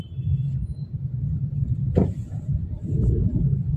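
Car driving in city traffic, heard from inside the cabin: a steady low rumble of engine and road. A faint horn sounds briefly at the start, and there is a single thump about two seconds in.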